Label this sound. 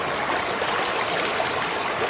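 river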